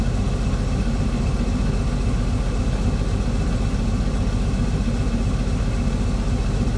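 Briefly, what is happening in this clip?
CP class 1400 diesel-electric locomotive idling steadily at a standstill.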